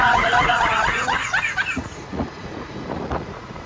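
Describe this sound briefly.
Yamaha MT-15 motorcycle running along the road, with wind rushing over the microphone.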